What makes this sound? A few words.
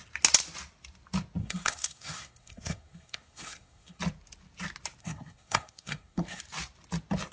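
slime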